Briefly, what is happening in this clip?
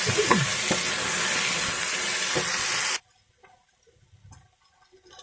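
Sliced ivy gourd frying in oil in a pan, sizzling with a steady hiss.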